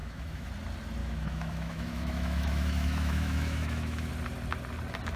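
Car engine running while driving, its pitch rising a little about one and a half seconds in, over road noise, with a few light ticks near the end.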